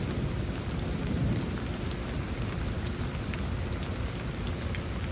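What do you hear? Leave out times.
Steady rain during a thunderstorm, with scattered drop ticks.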